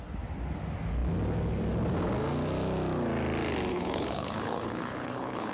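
Dodge Challenger with its mufflers deleted accelerating away from a stop. The exhaust note swells about half a second in, rises and falls in pitch twice as it revs up through the gears, and gets quieter near the end as the car pulls away.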